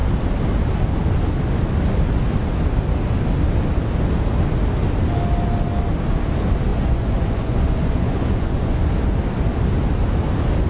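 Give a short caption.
Steady, deep rushing background noise, even and unchanging throughout.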